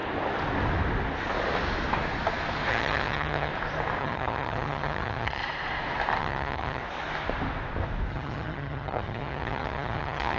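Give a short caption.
Ice hockey skates cutting and scraping the ice as the player wearing the camera skates, over a steady low rumble.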